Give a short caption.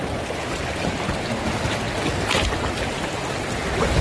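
Steady rushing noise of a mountain stream and wind on the microphone, with footsteps on loose stones.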